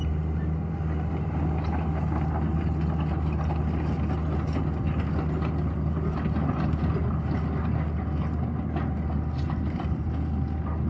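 Case CX80 crawler excavator's diesel engine running at a steady pitch while the machine tracks down off a gravel pile, with scattered light clanks and crunches from the tracks on gravel.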